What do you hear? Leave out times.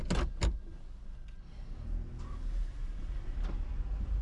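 Car cabin: the steady low rumble of a car's engine and tyres as it slows to a stop and moves off again at low speed.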